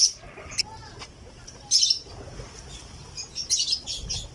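Birds chirping in short bursts of high calls, near the start, about two seconds in, and again near the end.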